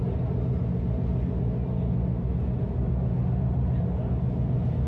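Steady low rumble and hum of a Chengdu Metro Line 9 driverless train running, heard from inside the carriage.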